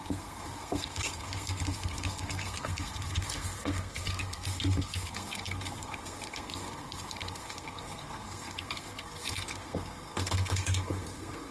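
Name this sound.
electric drill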